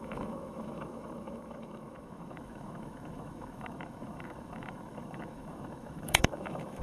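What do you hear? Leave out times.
Muffled rumble of a bicycle riding along a wet road, heard through an action camera's sealed waterproof housing, which lets little sound through.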